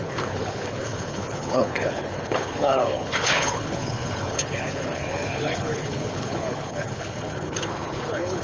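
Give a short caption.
Low background murmur of distant voices.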